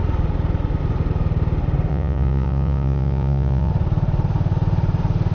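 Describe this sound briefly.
A vehicle on the move: a steady deep engine and road rumble.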